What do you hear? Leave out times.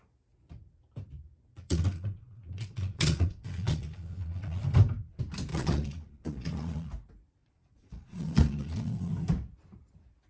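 Drawers of a newly assembled IKEA chest of drawers being slid in along their metal runners and pushed shut.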